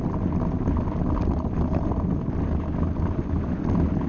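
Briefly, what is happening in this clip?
Steady low rush of wind buffeting a mountain biker's camera microphone, mixed with the rumble of knobby tyres rolling over a rutted dirt track, with small rattles and ticks from the bike.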